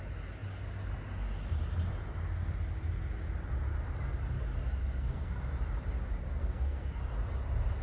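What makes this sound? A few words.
jet engine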